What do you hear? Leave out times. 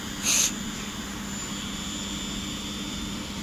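Electric multiple unit train standing at a platform, giving a steady electrical hum with a faint high whine.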